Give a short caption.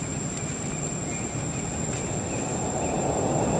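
Outdoor background noise.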